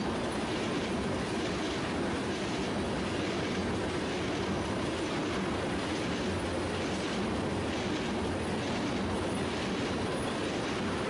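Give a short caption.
A freight train of tank cars rolling steadily past close by: a constant rumble of steel wheels on the rails with a running clatter of wheels over rail joints.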